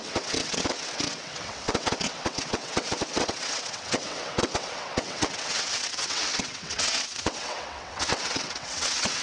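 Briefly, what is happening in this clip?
Fireworks display firing continuously: a dense, unbroken stream of pops, bangs and crackling from shots launched in quick succession.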